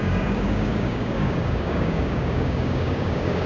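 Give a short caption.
City street traffic noise.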